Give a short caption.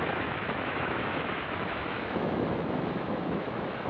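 A two-wheeler riding along a road: its engine hums low under a rush of wind and road noise.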